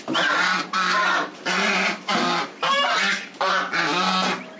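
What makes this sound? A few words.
goose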